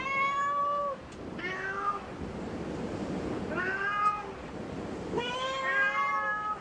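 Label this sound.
cat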